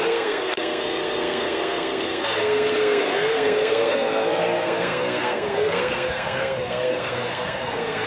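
A supercharged burnout car's engine is held high in the revs, its pitch wavering up and down, with a steadier stretch of about two seconds near the start. Beneath it runs a broad hiss from the spinning, smoking tyres.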